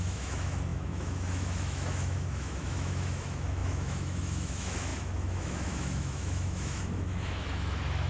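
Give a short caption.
Fishing boat under way while trolling: its engine runs at a steady low hum beneath a continuous rush of water along the hull, with wind buffeting the microphone.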